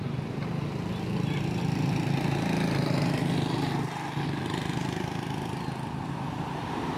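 A motor vehicle's engine passing along the road, growing louder to a peak about two and a half to three and a half seconds in and then fading away.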